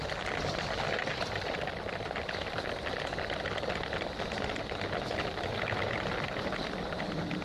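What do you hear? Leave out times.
Lego freight train running on plastic track, heard from a camera riding on it: a steady motor whir with a continuous rattling clatter of wheels and track.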